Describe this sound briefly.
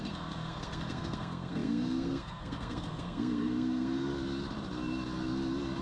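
Husqvarna TE250i's fuel-injected 250 cc two-stroke single revving up and falling back again and again as the throttle is worked while riding.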